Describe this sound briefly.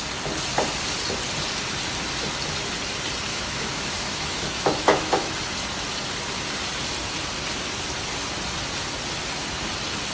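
Meat sizzling and simmering in a pan as the water it has released cooks off, a steady hiss.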